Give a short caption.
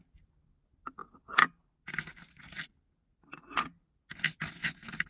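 Wooden ball scoop scraping and rattling among wooden balls and paper stars in a wooden bowl, with sharp wooden knocks as balls are set into wooden cups.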